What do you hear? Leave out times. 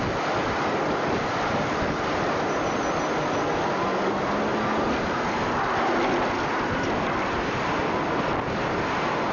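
A load of sugar beets rumbling out of a truck box into a beet piler, with a steady rush of tumbling beets and machinery.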